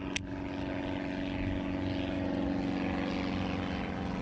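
An airplane flying overhead: a steady engine drone. A single sharp click sounds about half a second in.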